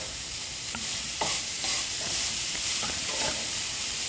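Grated carrots and sugar sizzling in ghee in a honeycomb-textured stainless steel pan while a spatula stirs them, with a few sharp scrapes or taps of the spatula against the pan. The sugar is dissolving and drawing water out of the carrots, so the mixture is moist again.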